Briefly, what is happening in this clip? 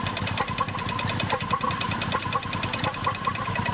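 Vintage Petters hopper-cooled stationary engine running steadily, with a regular beat of firing strokes.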